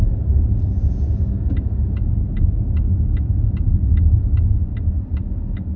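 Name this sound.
car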